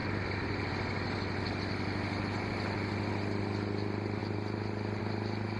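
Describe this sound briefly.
Scania 143M 500's V8 diesel running steadily under load at motorway speed: a deep, even drone over wind and road noise.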